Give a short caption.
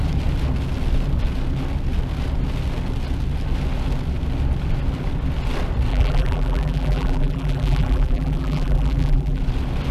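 Car driving in heavy rain, heard from inside the cabin: a steady engine and wet-tyre drone on the road, with rain hitting the windshield.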